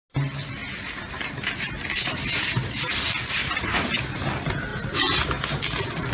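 Silent at first. Then, from under half a second in, a faint room sound with light scratching and small clicks of pens writing on paper envelopes, and paper being handled.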